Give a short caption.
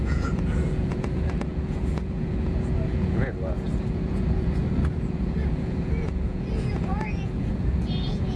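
Cabin noise of an Airbus A321-231 taxiing, its IAE V2500 engines at low power.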